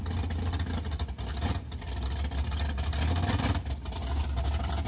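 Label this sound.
vehicle engine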